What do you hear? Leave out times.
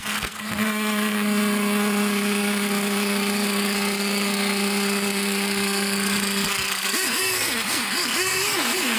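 Radio-controlled model snowmobile's motor, heard from a camera on board.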